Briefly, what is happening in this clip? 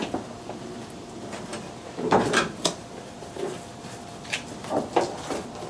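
Car door trim panel being handled and fitted against the door: scattered knocks and rubbing.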